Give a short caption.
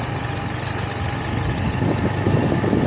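Motor scooter running steadily as it is ridden along a road, its engine hum under a loud rush of wind on the microphone.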